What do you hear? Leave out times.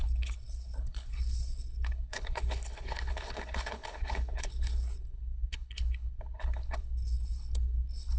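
Rapid small clicks and taps of a precision Phillips screwdriver turning out screws from a laptop's bottom case, with brief stretches of light high scraping.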